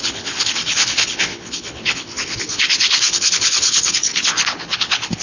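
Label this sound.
hair rubbing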